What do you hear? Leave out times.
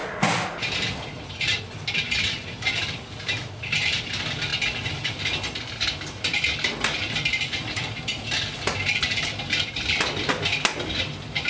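Cremulator drum turning, its steel ball bearings tumbling and clattering as they grind cremated bone remains into grit, in a dense irregular rattle over a low hum.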